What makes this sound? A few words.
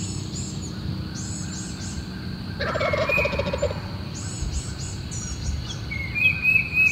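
wild turkey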